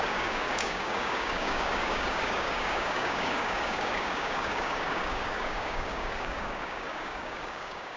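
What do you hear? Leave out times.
Creek water rushing steadily.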